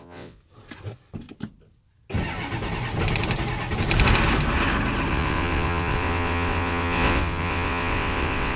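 A few light clicks, then a Ford 7.3 IDI V8 diesel is cranked by a new gear-reduction starter with a higher-pitched whine, fires about two and a half seconds in and settles into a steady idle.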